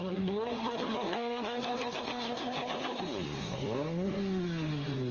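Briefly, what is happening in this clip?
Two modified all-wheel-drive turbo street cars revving hard.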